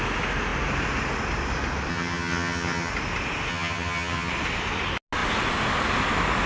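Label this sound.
road traffic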